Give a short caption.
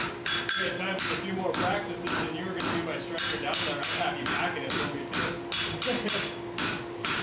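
Hand hammer blows on red-hot steel on an anvil, forging a draft horseshoe.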